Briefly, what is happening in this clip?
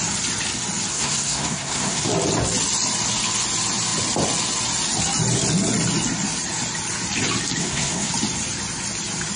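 Kitchen faucet's pull-down sprayer running water over a plastic hummingbird feeder base in a stainless steel sink as it is rinsed with water only, with occasional knocks.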